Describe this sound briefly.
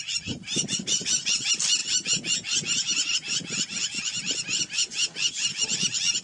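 Animal calls: rapid, repeated high chirping calls that keep on throughout.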